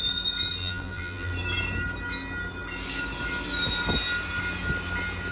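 Commuter train coaches rolling slowly past the platform: a steady low rumble with thin, faint wheel squeal, and a couple of brief knocks about three and a half and four and a half seconds in.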